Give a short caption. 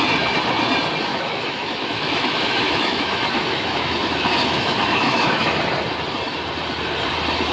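Express passenger train passing at speed close by.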